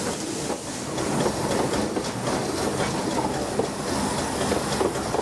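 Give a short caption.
Two-foot narrow-gauge locomotive running, heard from its cab: a steady rumble and hum, with the wheels clicking and clattering over rail joints and points.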